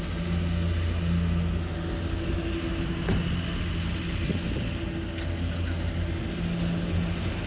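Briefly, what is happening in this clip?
Road traffic.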